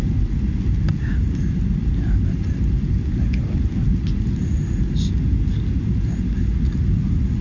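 Steady low rumble of an airliner's engines and airflow heard inside the passenger cabin during the descent to land.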